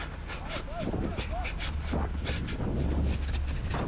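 Match audio from a player's head-mounted camera while running: a steady low wind rumble on the microphone, with several short, sharp calls about a second in.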